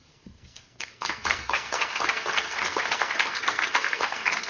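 Audience applauding. The clapping starts about a second in and swells into steady applause from many hands.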